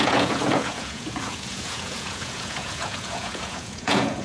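Kuey teow noodles sizzling in a wok over a gas flame, stirred with a wooden spatula in the first second, then a steady hiss. A single sharp knock about four seconds in.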